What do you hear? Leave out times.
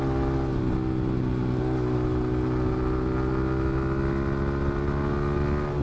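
Yamaha MT-15's single-cylinder engine running through a loud exhaust while the bike is ridden.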